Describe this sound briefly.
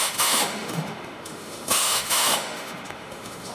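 Pneumatic wire-bending machine cycling as it forms wire rings.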